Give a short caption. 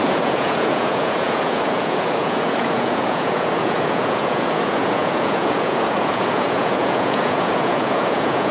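Soft wind over marsh reed beds and water lapping the shore, an even steady rushing.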